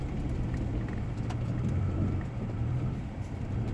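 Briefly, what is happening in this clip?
Ford Explorer's engine running as it drives along an off-road trail, its hum shifting up and down in pitch with the throttle, over a rough rumble with a few sharp knocks.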